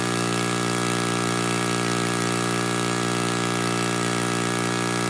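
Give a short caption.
Pressure washer running steadily while spraying water onto a rusty motorcycle gas tank.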